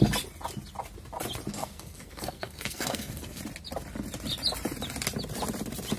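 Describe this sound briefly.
A hen flapping her wings and scrambling in a cardboard box among her chicks, with rustling and high peeping.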